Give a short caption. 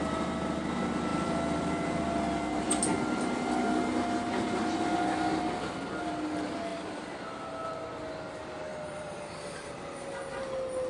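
Transit bus heard from inside the passenger cabin, its Voith automatic transmission whining over engine and road rumble. The whine rises in pitch as the bus gathers speed.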